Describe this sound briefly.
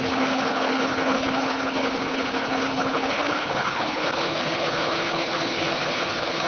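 Food processor motor running at full speed, blending raw chicken, ice cubes and egg into a paste.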